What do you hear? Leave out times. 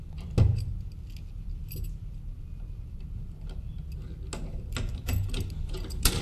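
A key turning in a padlock while the other keys on its ring jangle: scattered metal clicks and rattles.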